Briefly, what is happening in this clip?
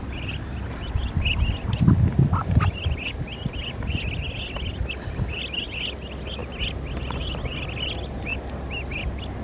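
A crowd of Muscovy ducklings peeping in many short, high chirps as they feed from a hand.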